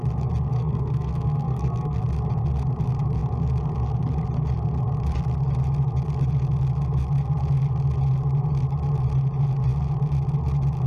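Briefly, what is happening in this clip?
Steady wind buffeting on the microphone and road and tyre noise from a bike riding at around 30 to 40 km/h.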